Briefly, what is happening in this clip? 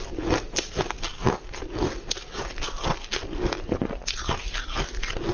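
Close-miked chewing of crumbly frozen food: dense, crisp crunching with a steady chewing rhythm throughout.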